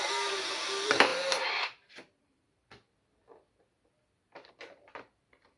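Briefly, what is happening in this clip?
Polaroid SLR 680 instant camera: mechanical clicks as it is handled and the shutter is pressed.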